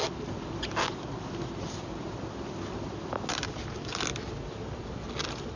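Ears of corn being snapped off their stalks by hand, with the husks and leaves crackling. A loud crunching tear comes at the start, followed by several shorter sharp snaps.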